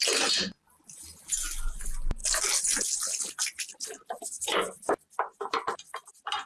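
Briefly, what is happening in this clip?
Pressure-washer water jet spraying on a stripped motorcycle frame in two spells.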